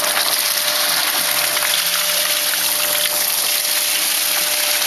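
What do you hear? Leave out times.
Water being pumped at a steady rush, with the pump's constant hum under it, as water is run into the plaster-panel plant.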